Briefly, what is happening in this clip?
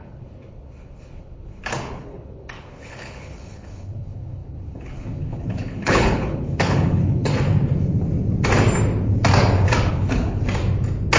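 Wing Tsun wooden dummy (mook yan jong) being struck by hands and forearms: a string of sharp, irregular wooden knocks and clacks on its arms and trunk.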